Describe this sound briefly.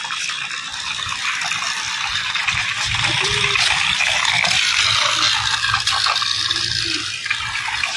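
Small plastic DC gear motor of a battery-powered toy tractor whirring as it drives, with its plastic wheels rolling over rough concrete. The sound is a gritty, rushing whirr that swells and fades as the toy moves, with a few light clicks.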